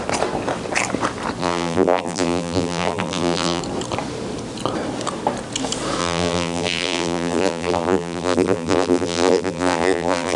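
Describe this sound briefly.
Close-miked eating: a man chewing and biting into roast duck and crisp raw napa cabbage rolled in a thin pancake, with many short crunching clicks throughout.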